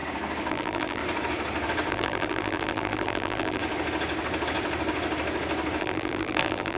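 Universal U-533 tractor's diesel engine running at a steady speed, a fast even clatter, with one sharp click near the end.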